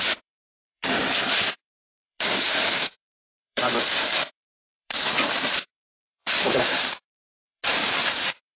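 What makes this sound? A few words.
cutting torch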